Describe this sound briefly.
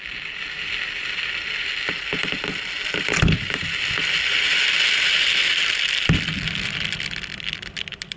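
Aerial firework display.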